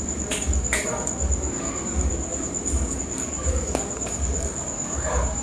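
A steady, high-pitched, finely pulsing insect trill, with a few sharp clicks scattered through it, such as claws on a tile floor.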